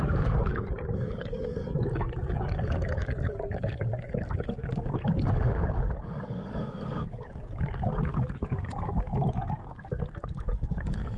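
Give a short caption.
Scuba regulator breathing heard through an underwater camera housing.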